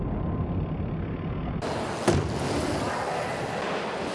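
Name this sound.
BMX bike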